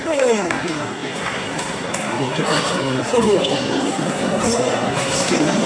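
Voices and shouts echoing through a large indoor arena, with scattered light knocks over the hall's background noise.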